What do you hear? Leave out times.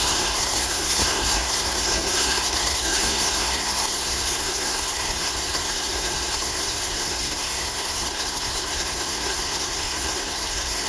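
Cafemasy electric home coffee roaster running steadily, its motor turning the stirring arm as coffee beans swish and rattle around the heated pan.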